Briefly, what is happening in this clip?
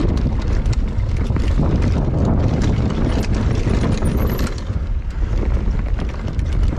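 Mountain bike ridden fast down a dirt trail: wind rushing over the microphone and tyres rumbling on the ground, with the bike rattling and knocking over the bumps.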